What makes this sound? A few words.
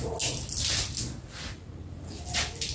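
hose water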